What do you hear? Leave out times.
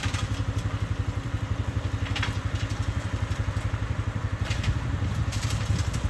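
Skid-steer loader's diesel engine running steadily under load while brush-cutting, with scattered snaps and crackles of brush being cut.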